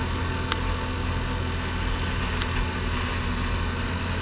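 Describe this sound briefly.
Quad bike (ATV) engine running steadily at road speed.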